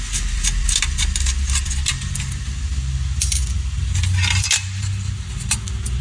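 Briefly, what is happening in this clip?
Screwdriver and small metal screws clicking and rattling against a plastic power-supply case as its circuit board is unscrewed and lifted out.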